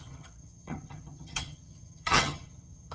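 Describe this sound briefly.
Wooden boards being handled and set down on a wooden frame: a series of short wood-on-wood knocks.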